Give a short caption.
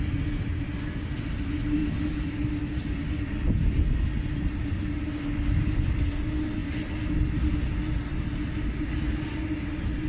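Tank wagons of a freight train rolling past close by: a steady rumble of wheels on the rails, with a steady humming tone running under it.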